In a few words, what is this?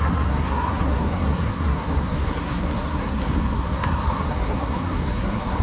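car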